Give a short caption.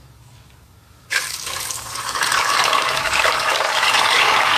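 Almonds rattle briefly against a stainless-steel pot as a hand stirs them.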